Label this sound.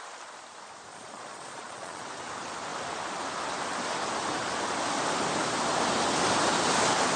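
ocean waves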